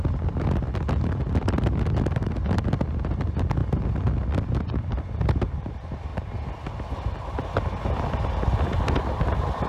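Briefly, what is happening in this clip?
Heavy wind buffeting on the microphone from a moving car, with road rumble.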